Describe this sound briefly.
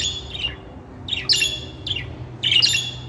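Budgerigars chirping.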